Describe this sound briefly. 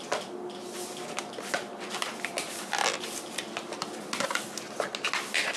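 Inflated black latex modelling balloon squeaking and rubbing under the fingers as it is twisted into segments, in many irregular short squeaks.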